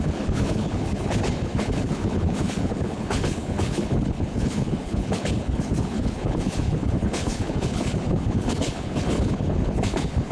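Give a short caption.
Running passenger train heard from an open carriage window.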